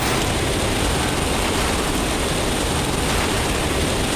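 Loud, steady cabin noise of an aircraft in flight: engine drone and rushing air blended into an even, unbroken noise.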